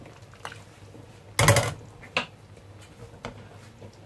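Ladle stirring broth in a stainless steel stockpot: a few light clicks against the pot, with one louder, brief clatter about one and a half seconds in.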